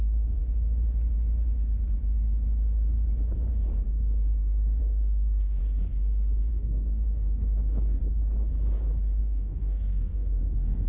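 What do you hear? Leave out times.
Steady low rumble of a car driving along a road, engine and tyre noise.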